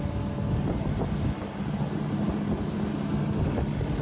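Honda 150 four-stroke outboard motor running steadily at speed as the boat travels, with wind on the microphone and water rushing past the hull.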